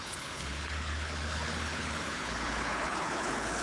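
A motor vehicle passing by: a low engine hum comes in about half a second in and steps down slightly in pitch halfway through, while tyre and road noise swells to its loudest near the end.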